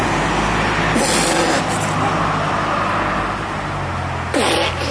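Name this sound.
vehicle engine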